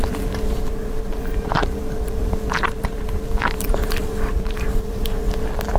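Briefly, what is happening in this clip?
Close-miked eating: wet chewing and sharp mouth clicks on a soft cream-filled mochi-type dessert.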